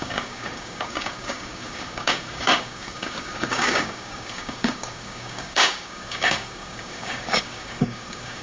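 A light plastic tray knocked and shoved about on a wooden floor by playing kittens. It makes a scatter of sharp, irregular clacks, the loudest about two-thirds of the way through.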